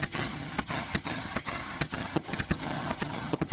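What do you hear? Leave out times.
Aerial fireworks exploding.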